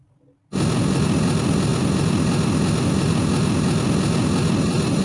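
Pink-noise test signal played through a loudspeaker for a timed Smaart transfer-function measurement of its new high-pass and EQ preset. It switches on abruptly about half a second in as a loud, steady hiss and drops a little in level near the end.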